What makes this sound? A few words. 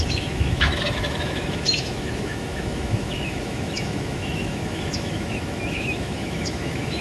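turkey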